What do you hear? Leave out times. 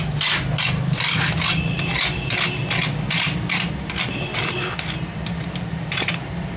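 Steel puller screw being turned with a wrench to draw off a ceiling fan's cover.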